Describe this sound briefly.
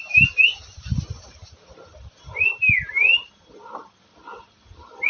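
Sooty-headed bulbul calling: a quick run of six short rising whistled notes.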